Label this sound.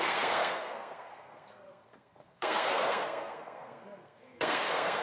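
pistol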